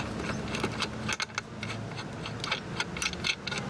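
Irregular metal clicks and clinks as a loosened nut and a deep socket are worked off an outboard motor's transom mounting bolt by hand, about nine sharp ticks spread over a few seconds.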